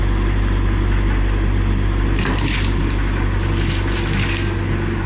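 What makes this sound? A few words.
knife cutting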